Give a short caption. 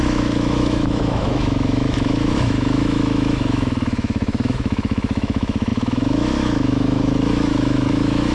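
Beta 350 RR dirt bike's single-cylinder four-stroke engine running steadily under way.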